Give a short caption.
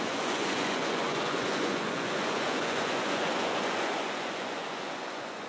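Ocean surf: waves breaking and washing in, the roar swelling and ebbing in slow surges.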